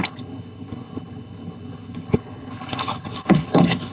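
Lye solution poured from a small steel pot into a bowl of oils: mostly quiet, then a soft liquid pour late on, ending in two sharp knocks near the end, the second one loud.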